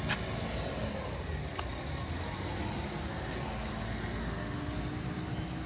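Street traffic: a steady low engine rumble as a car drives past, with a couple of faint clicks.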